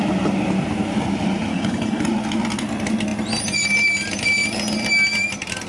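Ford GT40 replica's V8 engine idling with a steady, slightly uneven low note. From about halfway through, a thin high tone comes and goes over it in short pieces.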